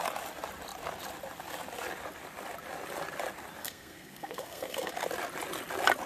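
Water and gravel swishing and sloshing in a plastic gold pan held in a trickling creek, with a sharp knock near the end.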